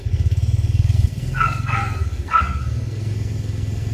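A motorcycle engine running as a low, rapidly pulsing rumble that drops in level about a second in and goes on more quietly. Over it, a chicken gives three short calls.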